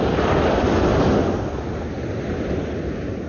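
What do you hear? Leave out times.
Ocean surf breaking and washing up a sandy beach, swelling and fading in long surges.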